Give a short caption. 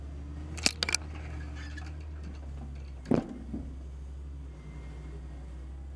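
Jeep engine running low and steady as it crawls over rough trail ground.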